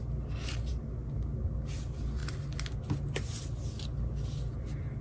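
Soft paper rustling and a few light ticks as a handmade paper greeting card is handled and laid down in its clear plastic sleeve on a cutting mat, over a low steady hum.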